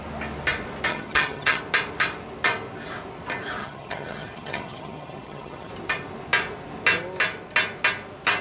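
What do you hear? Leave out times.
Two flat steel spatulas chopping goat offal mince on a large iron griddle (tawa).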